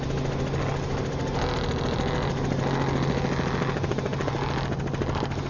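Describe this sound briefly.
Helicopter running steadily, heard from inside the cabin: a constant low hum with a rapid beat from the rotor, unchanging throughout.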